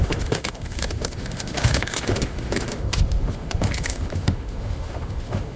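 Wind buffeting the microphone on an open boat deck, a steady low rumble, with scattered clicks and knocks from fishing tackle being handled as a fish is hand-lined in. A sharper knock comes about four seconds in.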